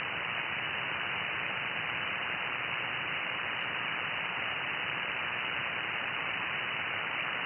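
Steady band-noise hiss from an Icom IC-7610 transceiver receiving on 20-metre upper sideband after a CQ call, with no station answering.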